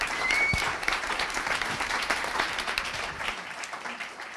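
Audience applauding, many hands clapping, dying away over the last second or so. A brief high tone sounds about half a second in.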